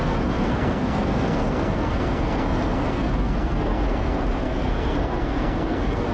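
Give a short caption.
Jet aircraft engines in flight: a loud, steady rushing noise with a deep rumble underneath.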